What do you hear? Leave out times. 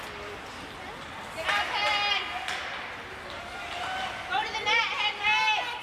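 Youth ice hockey in a rink.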